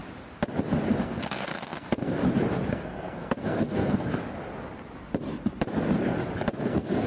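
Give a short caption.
Noisy Neighbours compound firework cake firing a rapid, continuous barrage: shot after shot of launch thumps and bursting stars with crackle, broken by a few brief lulls.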